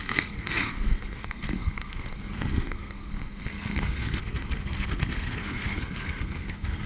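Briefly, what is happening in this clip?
Airflow rushing over the camera's microphone as a paraglider pilot climbs under his wing on tow.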